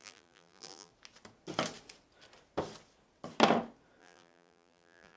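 Small plastic parts bag crinkling as it is cut open with a knife and emptied, in a run of short rustles and scrapes with three louder ones about one and a half, two and a half and three and a half seconds in.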